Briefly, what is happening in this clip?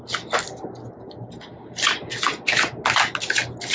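A tarot deck being shuffled by hand, the cards slapping together in short, crisp strokes.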